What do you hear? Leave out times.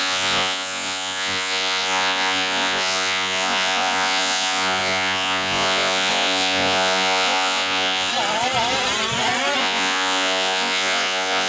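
Several 1/5-scale gas RC trucks' small two-stroke engines running hard together, their overlapping pitches rising and falling as throttles open and close.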